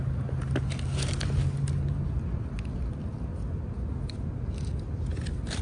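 Acorns being picked up and dropped into a plastic bag: scattered small clicks, crunches and rustles. A low steady hum stops about two and a half seconds in.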